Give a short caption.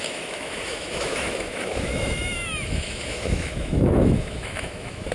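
Skis sliding and scraping over packed snow during a downhill run, with wind rushing over the microphone.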